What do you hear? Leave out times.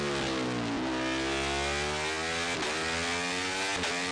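Ducati Panigale V4's V4 engine running through an Austin Racing exhaust under full throttle on a dyno.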